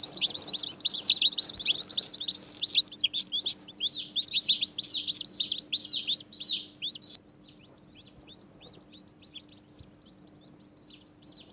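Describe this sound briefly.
Newly hatched chicken chicks peeping.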